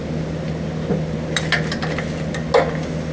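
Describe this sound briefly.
Scattered metal clinks and taps as torque converter parts and bolts are handled and fitted.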